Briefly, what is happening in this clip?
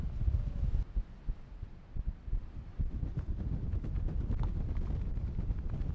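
Strong wind buffeting the microphone.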